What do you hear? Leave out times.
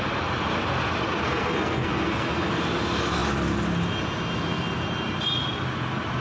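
Road traffic passing on a city street: motorcycles, scooters and auto-rickshaws running by with a steady engine hum and tyre noise. A few thin high tones come and go over it.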